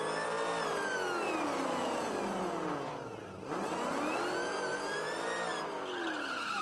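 Dodge Challenger SRT Demon's supercharged 6.2-litre Hemi V8 under hard throttle. Its pitch climbs and then eases back down, twice, with a short break about three seconds in.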